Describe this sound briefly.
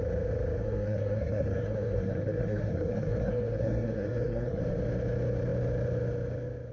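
Motorcycle engine running steadily at cruising speed with wind and road noise, holding an even pitch.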